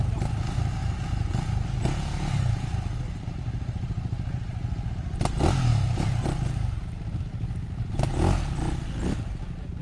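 Enduro motorcycle engine running, a steady low rumble, with several sharp knocks and clatters over it.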